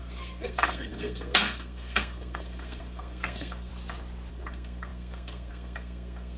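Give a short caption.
Chocolate Labrador puppy clambering up onto a person's lap.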